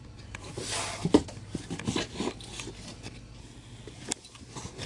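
Comic books and plastic bags being handled on a stack: light rustling with scattered soft taps and clicks, one sharper tap about one and a half seconds in.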